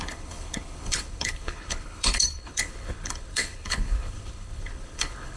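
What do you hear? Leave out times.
Small spanner clicking and tapping on the metal nuts of a scooter switch's terminals as they are undone.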